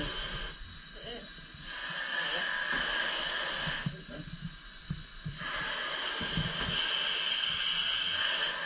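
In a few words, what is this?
breathing mask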